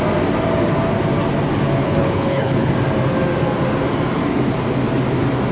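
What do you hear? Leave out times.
Tokyo Metro 7000 series electric train heard from inside a passenger car while running: a steady rumble of wheels and running gear, with a faint whine that slowly falls in pitch.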